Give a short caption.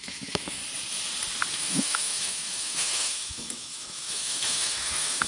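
Rustling of long cut grass with scattered small crunches and clicks, as cattle graze and tear at a pile of fresh feed grass.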